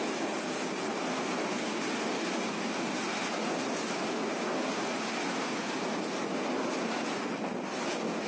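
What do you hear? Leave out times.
Cyclone-force wind and heavy driving rain, a loud, steady rushing noise without a break.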